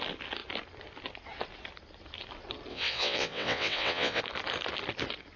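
Hands handling small plastic items close to the microphone: a run of crinkles, rustles and small clicks, denser and louder from about two and a half seconds in until shortly before the end.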